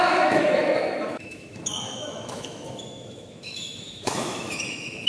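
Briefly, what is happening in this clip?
Badminton rally: sharp racket strikes on the shuttlecock, shoes squeaking on the court floor, and players' voices.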